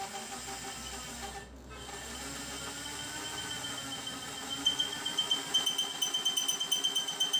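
Handheld electric rotary tool grinding the valve seat of an old Royal Enfield Bullet cylinder head, its motor pitch wavering with the pressure on the bit and dipping briefly about one and a half seconds in. From about halfway it turns into a fast pulsing chatter with a high whine, then cuts off shortly before the end. The seat is being reshaped so the valve seals all round, curing a compression leak.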